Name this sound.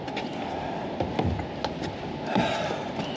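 footsteps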